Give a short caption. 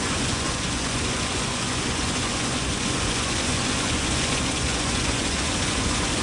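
Combine harvester running steadily as its corn head takes in rows of standing dry corn: an unbroken, even mechanical din.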